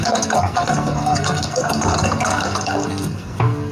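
Water pouring from a plastic bottle into a nonstick saucepan, splashing steadily as the pan fills. Near the end the pour stops with a sharp knock.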